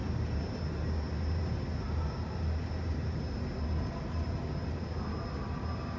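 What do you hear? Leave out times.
Deep, steady drone of the ferry boat General Joe Potter's diesel engine, heard from on board.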